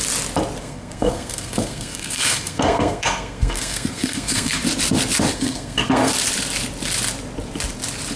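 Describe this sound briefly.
Plastic wrap crinkling while a wooden rolling pin is rolled and pressed over chicken breasts on a stone countertop, with irregular knocks and clicks of the pin against the counter.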